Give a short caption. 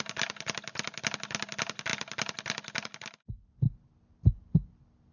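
Heartbeat sound.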